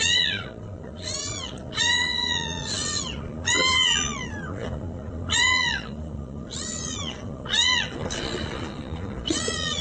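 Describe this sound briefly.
Kittens mewing over and over.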